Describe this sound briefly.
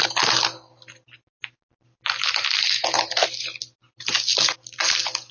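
Plastic and foil candy wrappers crinkling and crackling in the hands as sweets are unwrapped: a biscuit cup, a lollipop's cellophane wrapper and a Kit Kat's foil wrapper. It comes in several bursts of rustling with short silent gaps between them.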